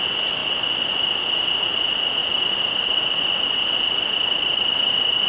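A steady, unbroken high-pitched trill of crickets calling at night, over a faint even hiss.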